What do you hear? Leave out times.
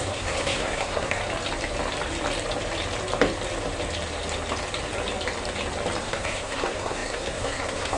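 Marinated, flour-coated chicken pieces deep-frying in oil on medium heat: a faint, steady sizzle full of small crackles and pops.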